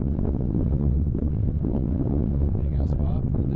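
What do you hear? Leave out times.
Wind buffeting the microphone.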